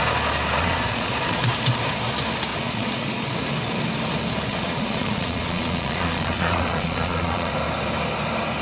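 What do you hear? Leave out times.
Water running steadily from a garden hose at an outdoor tap.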